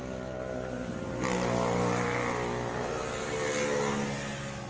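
A motor vehicle's engine passing by on the road. It swells louder about a second in and eases off about four seconds in.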